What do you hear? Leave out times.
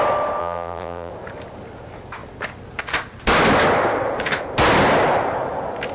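Gunshots on a cowboy action shooting range.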